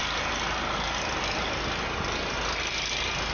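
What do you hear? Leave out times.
Snowblower engine running at a distance, its level rising and falling as it works.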